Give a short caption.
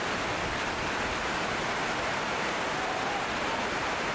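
Steady, loud hiss of heavy rain pouring down.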